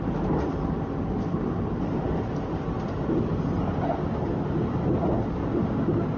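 Cabin noise of a Kintetsu 22000 series (ACE) limited express electric train on the move: a steady low rumble of wheels on rail and running gear, rising and falling slightly in level.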